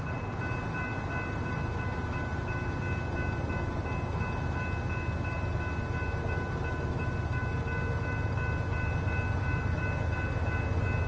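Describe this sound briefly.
Freight train led by GE diesel locomotives approaching, its low engine rumble growing steadily louder. Steady high-pitched tones sound throughout.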